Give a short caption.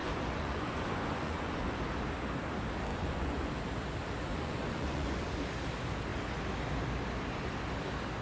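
Steady outdoor noise of wind, water and distant traffic.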